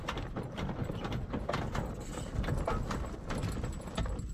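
Roller-reefing gear at a small yacht's gooseneck being wound with its handle to unreef the mainsail, giving a run of irregular clicks and knocks as the boom turns.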